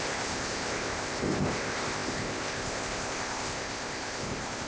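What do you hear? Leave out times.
Hurricane wind and driving rain.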